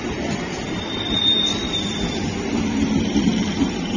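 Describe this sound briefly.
Coaches of an electric multiple-unit local train running along the track, a steady rumble of wheels on rails.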